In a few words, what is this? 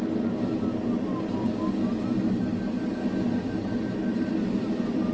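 glider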